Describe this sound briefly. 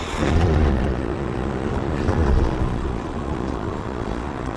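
Interior of a rubber-tyred Montreal Metro train.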